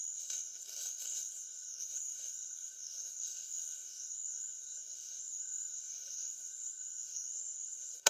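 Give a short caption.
Insects buzzing in a high, pulsing drone.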